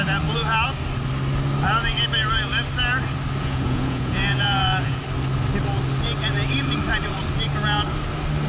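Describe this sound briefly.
Kawasaki SXR 800 stand-up jet ski's two-stroke twin engine running under way with a steady hum.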